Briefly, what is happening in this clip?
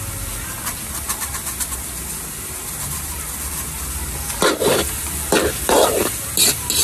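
Metal spatula scraping and knocking against a metal wok as pork and egg are stir-fried over a faint steady sizzle.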